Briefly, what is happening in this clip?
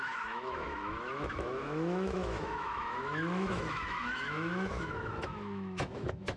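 Car engine at high revs with tyre squeal.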